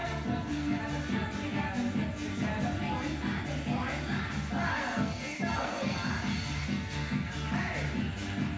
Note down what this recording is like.
Recorded in The Queens Room on board the Queen Mary 2 while crossing The North Atlantic bound for New York. Recorded with a Mix Pre 3 using 2 Beyer lavaliers.